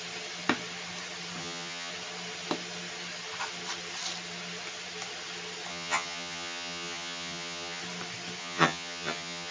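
Scattered sharp clicks and knocks of a screwdriver and fingers on the screws and plastic plate of an electrical switch board as the plate is screwed down into its box, about six over ten seconds, two of them close together near the end, over a steady low hum.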